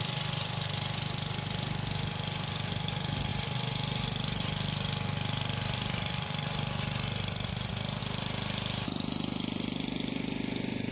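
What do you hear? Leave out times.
A two-stage snowblower's small engine runs steadily while clearing snow. Its note shifts in steps a few times.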